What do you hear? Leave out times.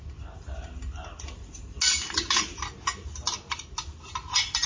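Metal arms of a Bervin BMB-A1932 TV wall bracket clicking and clanking as they are handled and fitted together.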